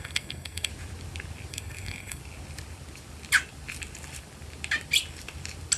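A rubber balloon squeezed by hand, pushing thick red slime out into a glass bowl: faint sticky squelches and small wet clicks, with a few sharper squelches in the second half.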